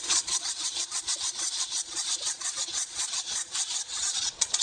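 A spring-driven hose reel's latch ratchet clicking very fast as the hose is pulled all the way off the drum, sped up until the clicks run together into an engine-like buzz, ending with a louder click near the end.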